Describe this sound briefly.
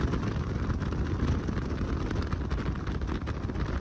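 Road and wind noise of a car moving at speed, with wind buffeting the microphone.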